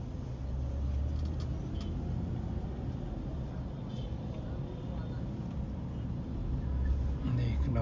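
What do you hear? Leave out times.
Steady low rumble of a car's engine and tyres while driving along a town street.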